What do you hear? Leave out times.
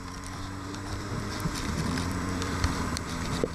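Snowmobile engine running while towing a wooden sled over snow.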